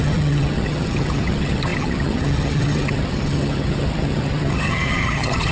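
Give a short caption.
Shallow water lapping around a wading angler, with a few short splashes as a small fish is handled and let back into the water.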